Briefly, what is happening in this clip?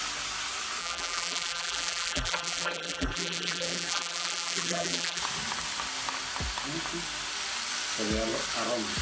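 Raw pork pieces with garlic and green vegetables sizzling loudly in a frying pan on a gas burner, with a spoon stirring and scraping now and then. The meat is just starting to fry.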